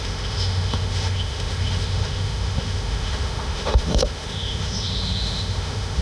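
Footsteps of someone walking around a parked truck, with birds chirping in the background and a sharp double knock about four seconds in.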